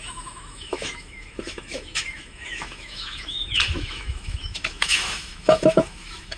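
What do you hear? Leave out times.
Stainless-steel dog bowl clinking sharply a few times against concrete as it is set down.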